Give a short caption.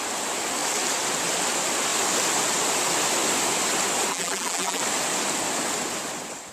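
Water lapping and sloshing around a kayak on open water.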